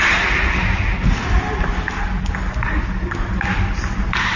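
Table tennis rally: the celluloid-type plastic ball ticking back and forth, a string of sharp clicks of ball on bats and table, roughly every half second.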